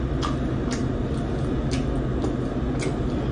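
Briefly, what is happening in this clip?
Close-up eating of a lamb chop: wet mouth clicks and smacks while chewing the meat, scattered irregularly.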